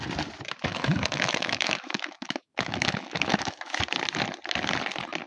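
Clear plastic bag with a toy inside crinkling as hands handle it, a dense run of crackles with a short break about two seconds in.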